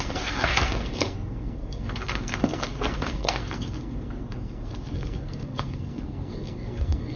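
Fingers pressing and working gritty bonsai soil into a shallow ceramic pot around a juniper's roots: a faint crunching rustle with scattered small clicks of grains, loudest about half a second in.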